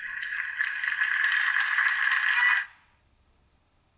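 Audio playing from an embedded SoundCloud player on the computer: a dense, rattling, hissy noise that cuts off suddenly near three seconds in, as the player is left for the SoundCloud page.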